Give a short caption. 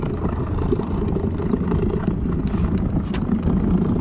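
A small boat's motor running steadily, with hiss on top.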